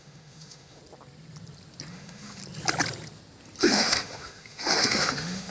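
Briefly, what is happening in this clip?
Legs wading into a shallow river, water splashing and sloshing with each stride.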